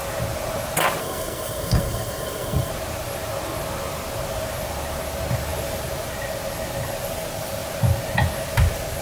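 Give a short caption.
Small clicks and taps from hands and tools working a fly at a fly-tying vise, scattered and sparse.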